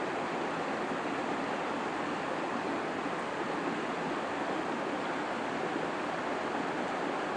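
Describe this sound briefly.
Steady rushing of a creek's running water carried up from the valley below. A few short high chirps stand out.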